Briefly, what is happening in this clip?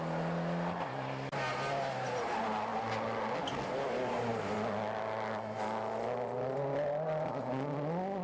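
Turbocharged four-cylinder rally cars passing one after another at full speed, their engines revving up and falling away through gear changes. There are about three passes.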